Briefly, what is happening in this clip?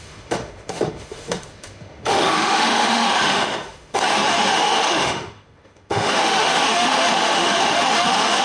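Electric mixer grinder grinding raw spinach into a paste, run in three spells.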